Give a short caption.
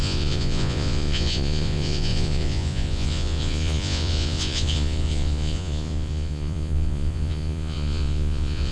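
Fishing boat's engine running with a steady low drone, with a few light clicks over it.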